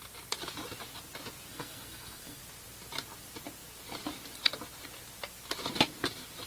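Small scissors cutting through cardstock: irregular crisp snips and blade clicks, with a quick run of louder snips about five and a half seconds in.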